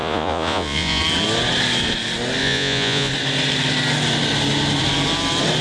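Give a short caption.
Yamaha Nytro snowmobile's four-stroke engine running under load, its revs rising and falling with the throttle.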